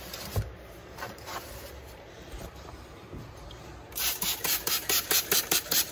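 Hand trigger spray bottle misting, squirted in a fast even run of about five hissing sprays a second that starts about three and a half seconds in. Before that, light handling rustles and a single knock about half a second in.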